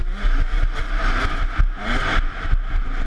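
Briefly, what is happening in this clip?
KTM 150 SX single-cylinder two-stroke engine revving hard, its pitch rising and falling again and again as it is ridden fast through the gears on a bumpy dirt trail. Under it runs a steady low rumble of wind on the microphone, with frequent knocks and rattles from the bike over rough ground.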